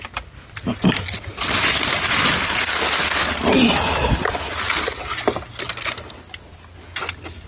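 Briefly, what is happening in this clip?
Dry banana leaves and stalks rustling and crackling while a freshly caught tilapia is handled among them.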